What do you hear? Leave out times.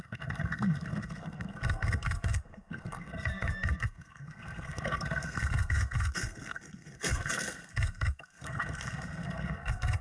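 Muffled underwater noise heard while diving: a loud, pulsing low rumble of water moving around the submerged camera, with a steady higher hum over it. The sound cuts out briefly a few times.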